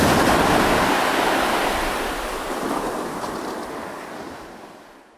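Ocean surf washing, fading steadily away to silence near the end.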